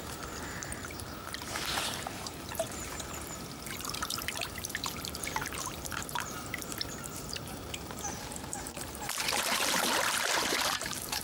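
Water trickling and dripping off a large common carp and the angler's hands and waders as the fish is held in shallow lake water, with small scattered drips. Near the end comes a louder stretch of splashing, about a second and a half long, as the carp is lowered back into the water.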